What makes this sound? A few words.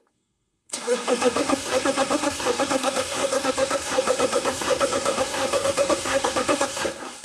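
engine cranking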